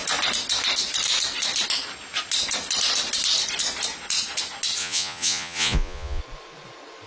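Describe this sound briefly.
A small dog scrabbling and pawing at a mirror on a hard floor: a rapid, irregular run of sharp clicks and scratches.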